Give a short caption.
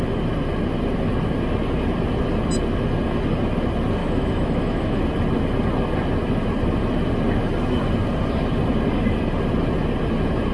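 Steady low rumble and hiss inside a parked car's cabin.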